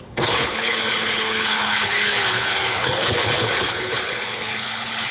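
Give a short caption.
A few light knocks.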